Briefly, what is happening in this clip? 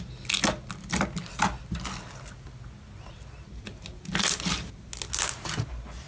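Crunchy slime full of foam beads being squeezed, kneaded and stretched by hand.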